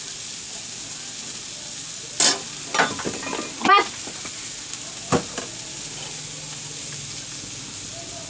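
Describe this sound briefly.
Vegetables frying in a kadai on a gas stove, a soft sizzle.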